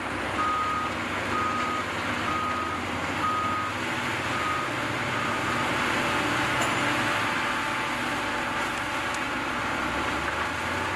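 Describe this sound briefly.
Peterson 1700D horizontal grinder running steadily under load while grinding waste wood.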